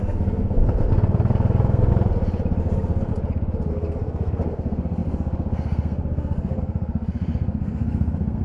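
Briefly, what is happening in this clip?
Go-kart engine heard from the driver's seat, rising and falling with the throttle.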